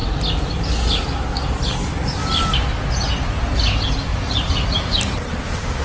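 Small birds chirping, many short high chirps in quick, irregular succession that thin out near the end, over a steady low rumble of outdoor ambience.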